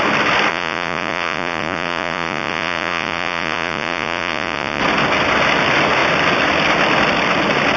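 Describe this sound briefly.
Heavy rain falling steadily on a car's roof and windshield, heard from inside the cabin, with the car's engine humming low underneath.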